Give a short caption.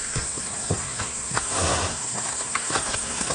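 Footsteps of hikers and dogs on a rocky, leaf-strewn jungle trail.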